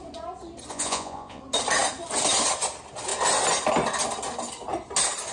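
Dishes, pans and cutlery clattering as they are handled in a kitchen, in short irregular bursts of knocks and clinks, busiest about one and a half to two and a half seconds in and again near the end.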